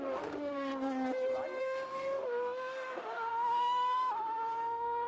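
2013 Formula One cars' 2.4-litre V8 engines running at high revs as they pass through a corner. Several engine notes overlap, and each steps in pitch at the gear changes. The sound gets louder and more hissy about three and a half seconds in.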